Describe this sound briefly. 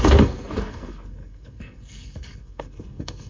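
Handling noise from a phone camera being picked up and turned round.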